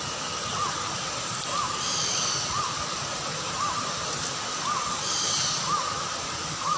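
A bird calling a short rising-and-falling note about once a second over a steady background hiss of forest and stream. Twice, higher and harsher calls come in.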